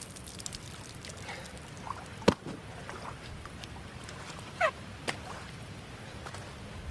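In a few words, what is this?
pouring water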